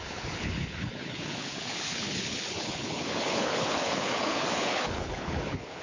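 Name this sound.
sea surf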